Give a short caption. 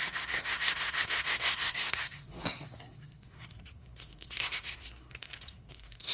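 Steel stabilizer bar being dry-sanded by hand with coarse 60-grit sandpaper: rapid back-and-forth scraping strokes.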